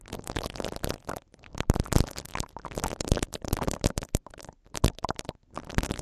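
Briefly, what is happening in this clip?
Silicone bristle ear-pick brushes rubbing and twisting against the mesh grilles of a stereo microphone's two capsules. Close, crackly scratching comes in uneven strokes with short pauses between them.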